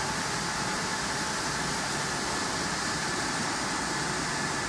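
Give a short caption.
French fries production line machinery running steadily: motors and belt conveyors with a constant whine over a rushing hiss.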